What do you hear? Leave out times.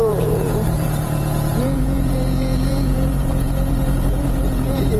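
Honda CBR650R inline-four motorcycle engine running at low, steady revs while riding slowly.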